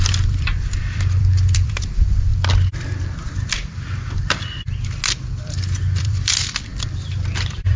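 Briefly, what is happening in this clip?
Lighting a campfire in a metal fire ring: a run of sharp clicks and scrapes from hand tools on wood and tinder, over a low rumble.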